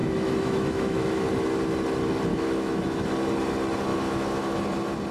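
Outboard motor on a small aluminium boat, running steadily while the boat is under way, easing off slightly near the end.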